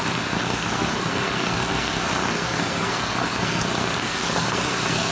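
Steady background hiss with a low hum, and a single faint click about four seconds in.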